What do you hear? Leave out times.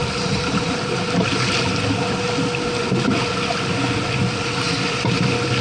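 Sailing yacht under way under sail: a steady rush of water along the hull and wind.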